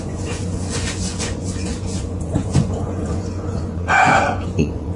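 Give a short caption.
A man breathing hard and sniffing through the burn of habanero hot sauce.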